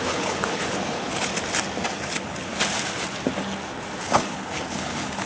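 Plastic packing wrap crinkling as it is pulled off and bunched up by hand, with scattered sharp crackles over a steady low hum.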